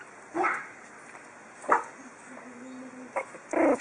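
Pug puppy giving a few short yips, spaced about a second apart, the last ones near the end the loudest.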